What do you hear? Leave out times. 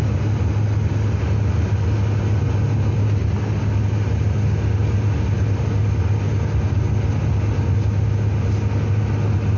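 Hillman Super Minx's four-cylinder engine running steadily at cruising speed, heard from inside the cabin as a steady low drone with a hiss of road noise.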